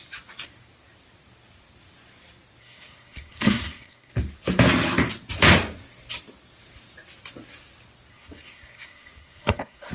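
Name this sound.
thumps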